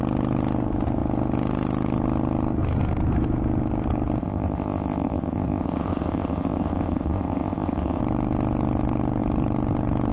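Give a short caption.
Harley-Davidson Forty-Eight's 1200 cc air-cooled V-twin running steadily through a Vance & Hines exhaust.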